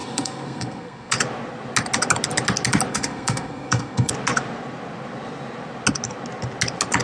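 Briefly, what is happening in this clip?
Typing on a computer keyboard: quick runs of key clicks in several bursts, with short pauses between them, as a sentence is typed out.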